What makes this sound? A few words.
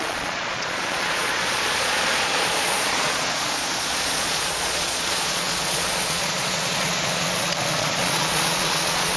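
rain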